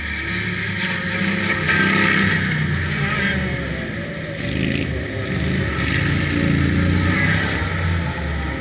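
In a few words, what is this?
kart engine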